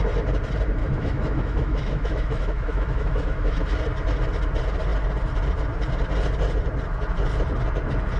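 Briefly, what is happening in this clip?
Steady wind noise buffeting the microphone of an action camera on a moving bicycle, a constant rush with a heavy low rumble.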